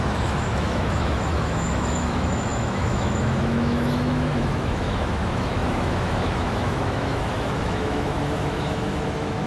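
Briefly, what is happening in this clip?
City street traffic: a steady mix of car and bus engines running and passing, their pitch rising and falling now and then, with a few brief high squeaks and short knocks.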